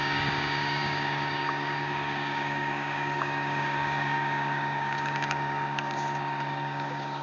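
Small motorboat's outboard engine running steadily at an unchanging pitch.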